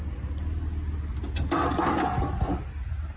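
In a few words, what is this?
scrap metal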